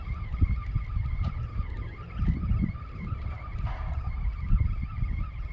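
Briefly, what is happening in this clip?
Wind buffeting the microphone in gusts, a low rumble that rises and falls, with a steady high-pitched drone in the background.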